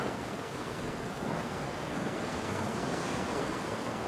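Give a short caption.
Ocean surf breaking and rushing in rough seas, with wind buffeting the microphone. The rush swells louder a few times.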